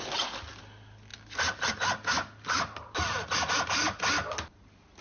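Cordless drill/driver running in about four short spurts, driving screws into a plastic speaker adapter ring, then stopping near the end. Light handling noise comes first.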